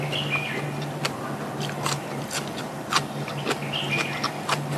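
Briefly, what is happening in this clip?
A person chewing and biting food close to the microphone, with many sharp, irregular crunchy clicks, over a steady low hum.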